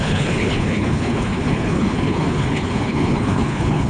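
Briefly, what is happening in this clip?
Steady low rumble of road traffic and engines.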